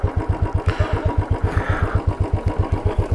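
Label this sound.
motorcycle engine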